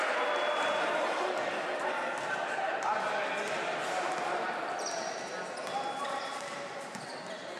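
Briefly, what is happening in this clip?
Indoor basketball game in a gym: the ball bouncing as players dribble, sneakers squeaking on the court, and players and spectators calling out, all echoing in the hall.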